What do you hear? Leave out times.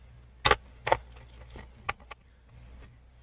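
Small screwdriver driving the screws back into a laptop's bottom cover: scattered light clicks and taps of the bit and screws against the case, with a few sharper clicks in between, over a faint low hum.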